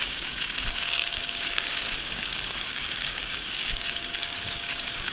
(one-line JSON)
{"title": "Trehörningsjö, myrstack - Anthill", "date": "2010-07-18 18:43:00", "description": "Anthill at the shore side of the rapids Husån. Recorded with piezo transducer at the World Listening Day, 18th july 2010.", "latitude": "63.69", "longitude": "18.85", "altitude": "160", "timezone": "Europe/Stockholm"}